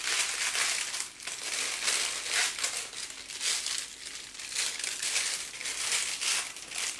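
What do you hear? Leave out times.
Thin plastic piping bag crinkling and rustling as it is handled, in irregular bursts.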